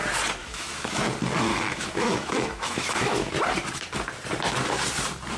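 Zipper of a fully packed Bellroy Apex nylon backpack being pulled shut in several short pulls, with the fabric rustling as the bag is handled.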